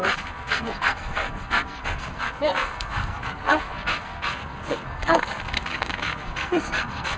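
Two dogs, a black Labrador and a Hungarian Vizsla, play-fighting: rapid panting with a few short whines.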